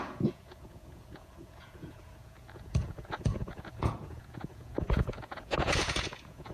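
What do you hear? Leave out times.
Scattered knocks and clatters of hammers and other hand tools being picked up and handled on a concrete floor.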